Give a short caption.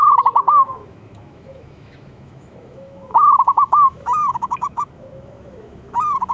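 Zebra dove (perkutut) singing.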